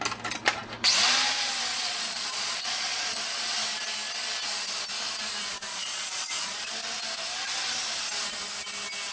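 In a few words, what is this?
angle grinder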